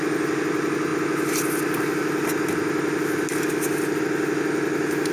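Chrysler 3.8 L V6 idling steadily, heard close up in the engine bay, with a few faint clicks over it.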